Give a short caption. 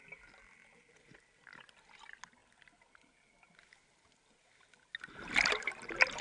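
Scuba diver breathing through a regulator underwater, heard through the camera housing.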